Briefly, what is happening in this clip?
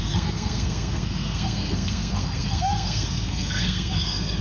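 Outdoor ambience: a steady low rumble with scattered short, faint bird chirps.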